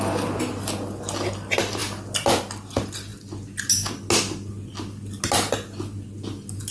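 A person chewing a mouthful of papaya salad with thick noodles, with a few sharp clicks between about one and a half and five and a half seconds in, over a steady low hum.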